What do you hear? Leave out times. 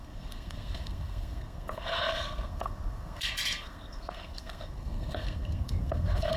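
Ribeye steak and vegetables sizzling on a hot cast-iron griddle: a steady crackling hiss.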